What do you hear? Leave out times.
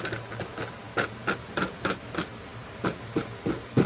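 Fingertips and nails tapping on the plastic case of a toy doctor kit, in rapid runs of light clicking taps with short pauses between them.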